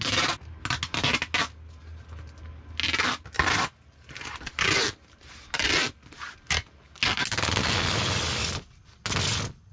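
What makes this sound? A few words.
duct tape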